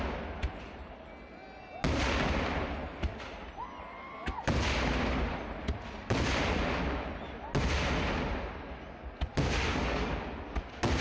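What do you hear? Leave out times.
Kerala temple-festival fireworks.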